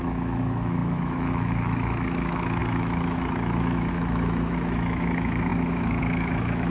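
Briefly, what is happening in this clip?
City street traffic noise with a low engine hum.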